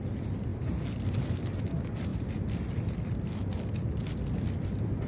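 Clear plastic flower sleeves crinkling and rustling as rose bouquets are handled in a cardboard box, over a steady low rumble.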